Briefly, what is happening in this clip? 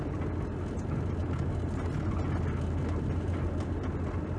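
Car driving along: steady engine and tyre noise with a continuous low hum.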